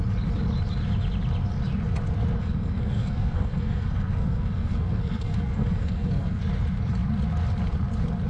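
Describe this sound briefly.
Steady wind rumble on the microphone of a moving camera, with a faint steady hum above it and a few light clicks.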